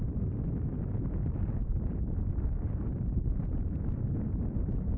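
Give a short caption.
Strong wind buffeting the camera's microphone: a loud, steady, low rumble with faint crackles.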